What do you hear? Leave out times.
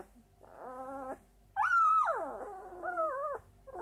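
Twelve-day-old Great Dane puppies whining and squealing in a long series of short, high calls, many of them falling in pitch.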